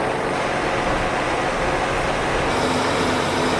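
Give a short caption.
A large John Deere tractor's engine runs steadily close by as it pulls a grain cart alongside grain wagons. The sound shifts abruptly several times.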